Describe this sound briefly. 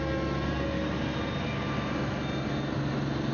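Heavy tractor diesel engines running steadily, a low even engine drone: a Challenger rubber-tracked tractor pushing chopped silage up the clamp with a push blade, after a tipping silage trailer.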